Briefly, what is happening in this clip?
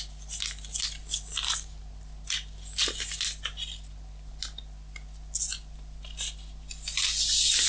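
Clear plastic shrink-wrap on an iPhone 11 Pro Max box being torn open and peeled off. It goes in scattered crinkles, small rips and clicks.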